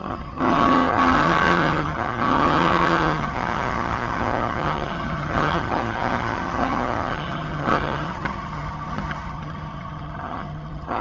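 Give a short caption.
Yamaha motocross bike's engine being ridden hard, revs climbing and dropping again and again with throttle and gear changes.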